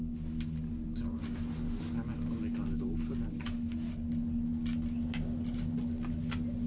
Waldenburg, Ankunft mit Seilbahn
Ankunft mit der Seilbahn in Waldenbur von der Wasserfallen her, ruhige Fahrt, maximale Anzahl in der Luftseilbahn 4 Personen